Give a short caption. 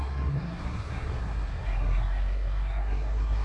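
Truck's diesel engine running low and steady as heard inside the cab during slow manoeuvring.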